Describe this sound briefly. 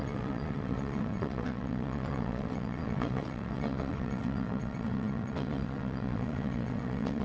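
KiHa 31 diesel railcar under way.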